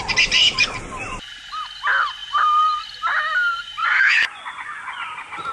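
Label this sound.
bird calls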